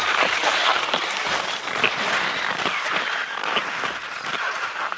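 Touring skis scraping and sliding over hard, wind-crusted snow, with the crunch and click of ski poles planting in the crust.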